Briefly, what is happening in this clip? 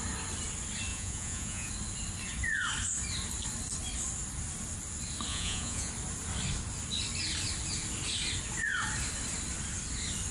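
A steady high-pitched insect drone.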